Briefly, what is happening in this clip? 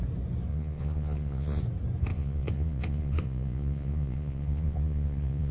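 Steady low engine drone from a machine running nearby, with a few light clicks and taps of hand work on a spin-on oil filter and a plastic strap filter wrench being fitted to it.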